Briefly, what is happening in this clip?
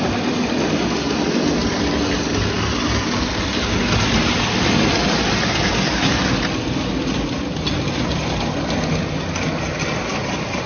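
Märklin H0 model trains running on the layout's track: the steady rolling noise of their wheels and motors.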